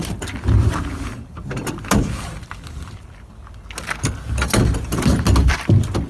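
Aluminium RV siding panel being tugged away from the trailer wall, flexing and rattling against the silicone sealant that still holds it. A single sharp crack comes about two seconds in, and a cluster of knocks and rattles comes near the end.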